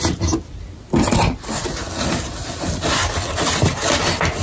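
Paper and cardboard being handled on a cardboard puppet stage: a sharp knock about a second in, then scraping and rustling with a few small clicks.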